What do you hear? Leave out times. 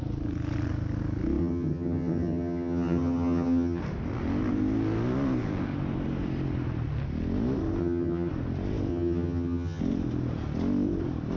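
Motocross dirt bike engine running hard under the rider, its pitch rising and falling over and over as the throttle is opened and closed and the gears change.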